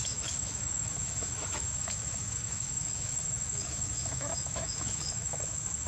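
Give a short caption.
Insects trilling in one steady high tone over a low, steady outdoor rumble, with a few faint short chirps.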